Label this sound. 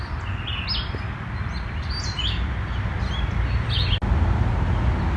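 bird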